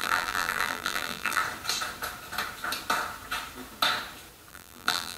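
A group of people applauding in a dressing room, heard through a TV speaker; the clapping thins out into scattered single claps, a few a second, with a quieter gap about four seconds in.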